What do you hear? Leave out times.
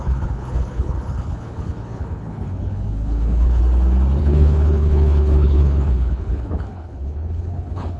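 1945 Hough wheel loader's engine running while it loads dirt with its bucket.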